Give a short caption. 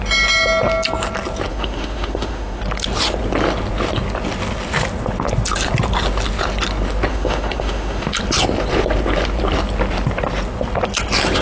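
Close-up eating sounds of a person biting and chewing juicy watermelon.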